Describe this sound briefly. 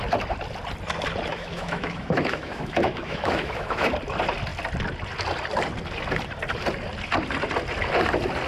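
One-person outrigger canoe being paddled with a single-bladed paddle.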